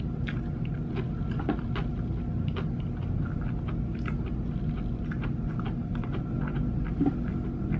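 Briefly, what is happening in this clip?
A person eating cold noodles (bibim naengmyeon).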